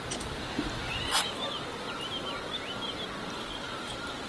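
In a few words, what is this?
birds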